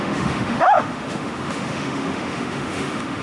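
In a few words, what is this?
dog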